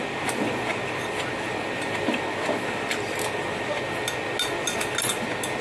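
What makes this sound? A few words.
chopsticks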